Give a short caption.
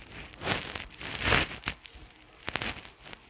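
Irregular rustles and light taps.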